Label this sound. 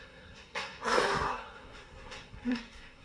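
dog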